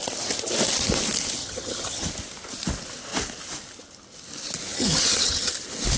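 Footsteps and rustling in leaf litter and ferns, with a few sharp clicks about a second in. Near the end comes a longer rustle with low thuds as a dead black bear's carcass is rolled over onto its back.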